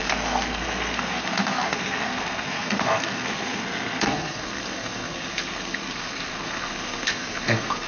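Thick tomato sauce with pieces of stockfish cooking in a pan over a low gas flame, giving a steady sizzle, while a metal spoon stirs and bastes. The spoon clicks against the pan a few times.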